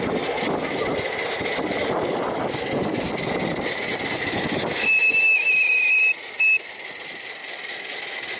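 Ride-on miniature railway train running along the track with a steady rumble of its wheels, then a whistle sounds about five seconds in: one long high blast and a short second toot.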